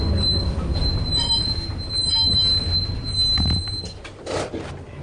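Brakes of a Bristol RELL6L bus squealing with a steady high whine as the bus pulls up, over the low rumble of its Leyland O.680 diesel. The squeal stops after about four seconds, just after a knock, and the engine rumble quietens.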